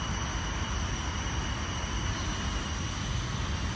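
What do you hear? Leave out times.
Steady ambient background noise: a low rumble with a faint, constant high-pitched whine above it, and no distinct events.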